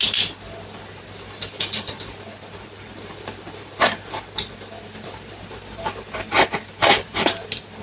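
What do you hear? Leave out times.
Irregular clicks, taps and short rustles of hands handling small plastic toy parts and packaging.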